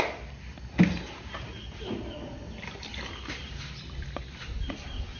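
Paint thinner poured from a plastic jerry can into a small measuring cup, a thin trickle of liquid. Two sharp clicks of the can and cup being handled come in the first second.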